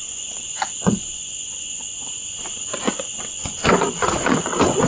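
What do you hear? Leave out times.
A steady, high-pitched insect chorus singing at two pitches. Scattered knocks and rustles come from bags and gear being handled in a wooden boat.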